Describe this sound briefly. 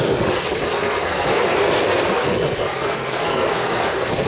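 Steady wind noise buffeting the microphone of a moving motorcycle, with the motorcycle's engine running underneath.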